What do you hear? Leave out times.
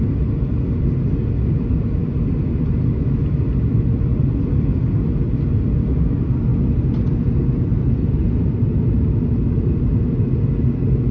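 Steady low rumble inside the cabin of a Boeing 737-900ER, heard from a window seat over the wing on the descent into Newark: its CFM56-7B engines and the airflow over the fuselage, with a faint steady hum on top.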